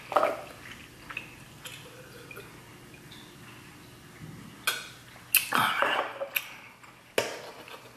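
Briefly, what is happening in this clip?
A person eating instant ramen noodles close to the microphone: wet chewing and slurping in short, irregular bursts, with light clicks of a metal fork against the plate and a sip from a glass.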